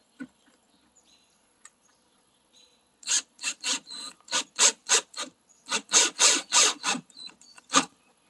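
Cordless drill driving a short screw into the boat's top edge in a quick series of short bursts, about three a second, starting about three seconds in.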